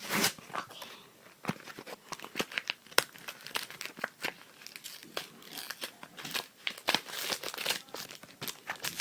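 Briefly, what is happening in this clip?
A Yu-Gi-Oh booster pack's foil wrapper crinkling and tearing as it is opened by hand, in a run of irregular crackles.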